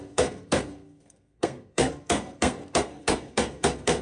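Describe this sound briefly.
Body hammer striking the sheet-steel body panel of a 1950 Mercury to work out a dent.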